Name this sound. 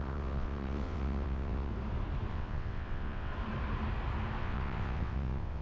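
wind noise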